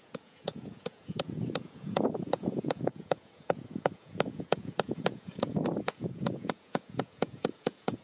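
Hammer tapping a thin bamboo stake down into sandy soil, a quick run of sharp taps, about three to four a second.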